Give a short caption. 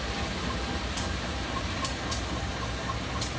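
CC 201-class diesel-electric locomotive moving slowly past: its diesel engine runs with a steady low rumble while the wheels click and clank over the rail joints.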